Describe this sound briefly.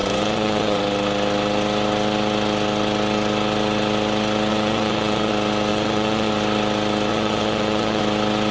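Toro 22187 Heavy Duty Recycler walk-behind mower's engine starting up and speeding up to a steady run.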